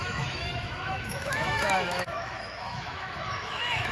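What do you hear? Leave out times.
A basketball dribbling and bouncing on a hardwood gym floor, with voices calling out throughout in an echoing hall.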